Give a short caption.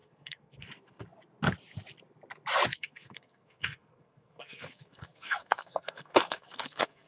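Gloved hands unwrapping and opening a sealed trading-card box: plastic wrap crinkling and cardboard scraping in irregular bursts, with sharp clicks and taps between them.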